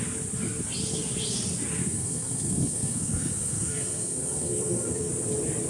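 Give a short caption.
Outdoor ambience: a steady low rumble under a constant high hiss, with faint short chirps here and there.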